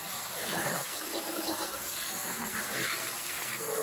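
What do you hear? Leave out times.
Water from a hose spraying against a window and the house wrap around it, in a water test of the flashed window for leaks.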